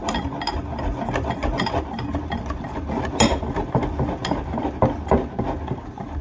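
Wire whisk beating a flour and coconut-milk batter in a bowl: a wet swishing with the wires clicking against the bowl's side a few times a second, one sharper knock about three seconds in. The whisking stops just before the end.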